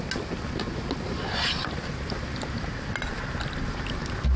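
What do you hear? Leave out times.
A metal ladle clinks now and then against a stockpot and a bowl as stew is served.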